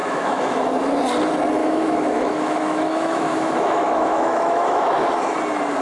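Car engine and road noise heard from inside a moving car: a steady hum over tyre and wind hiss, drifting slightly in pitch as the car cruises.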